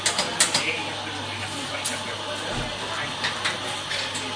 morgens im frühjahr 07, ausschankbetrieb
stimmengewirr, geschirr
project: :resonanzen - neanderland soundmap nrw: social ambiences/ listen to the people - in & outdoor nearfield recordingss